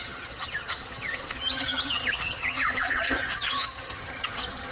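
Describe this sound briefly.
Outdoor bush ambience of birds calling over a faint steady insect-like hum.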